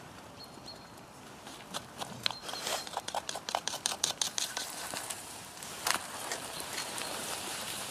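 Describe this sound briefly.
Birch-twig fire crackling in a small wood-burning camp stove under a cast iron skillet of omelette, with scattered sharp pops.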